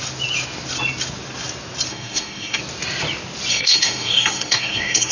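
Lug nuts and a socket clicking against a steel wheel's studs as the nuts are threaded on by hand, with light scattered clicks and one sharp metal click about three and a half seconds in as a socket is seated on a lug nut.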